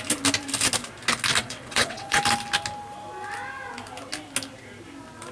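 Small plastic mint-candy wrapper crinkling and crackling as it is handled and torn open, in a quick run of sharp crackles that dies away about halfway through. Two short rising-and-falling pitched calls follow later on.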